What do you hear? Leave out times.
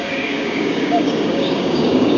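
Small birds chirping and singing over a steady rushing drone that swells slowly.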